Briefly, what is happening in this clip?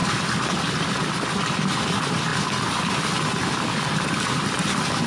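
Steady crackling rustle of damp leaves, twigs and leaf litter as hands pick through the undergrowth for small white wild mushrooms.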